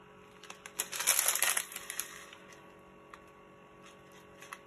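A plastic strip of sealed diamond-painting gem packets crinkling as it is handled, with the small gems inside rattling and clicking. The main rustle comes about a second in and lasts under a second, followed by a few faint clicks.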